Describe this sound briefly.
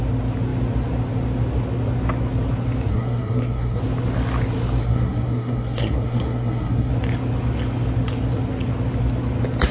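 Air fryer running with a steady low hum, under close chewing and the squish of a sloppy cheeseburger being handled and bitten.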